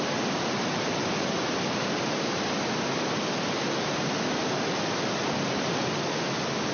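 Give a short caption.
Large waterfall pouring into a rock grotto: a loud, steady rush of falling water.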